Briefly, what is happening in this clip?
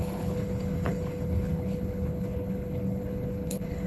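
Wooden spatula gently mixing cooked rice in a metal pot: soft squishing and scraping of the rice, with a few light taps of the spatula against the pot, over a faint steady hum.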